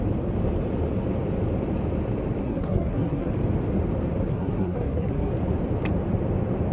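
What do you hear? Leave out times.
Steady road noise inside a car cabin driving on a wet highway: tyre noise on rain-soaked pavement over the running engine.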